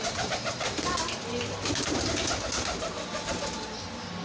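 Pigeon's wings flapping as it flies in close: a quick run of wingbeats, loudest about two seconds in, then fading away.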